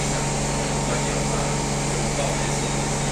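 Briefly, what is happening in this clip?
Siemens C651 metro train standing with its doors open, its air-conditioning and onboard equipment giving a steady low hum.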